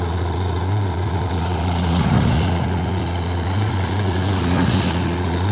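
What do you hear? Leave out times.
Mahindra Yuvo 575 DI tractor's four-cylinder diesel engine running steadily under load while it pulls a rotary tiller through dry soil.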